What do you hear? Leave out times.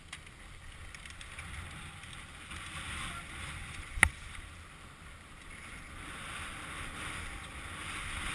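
Mountain bike riding over dirt and gravel trail: tyres rolling and rumbling, wind noise on the microphone, and the bike rattling. There are a few sharp knocks.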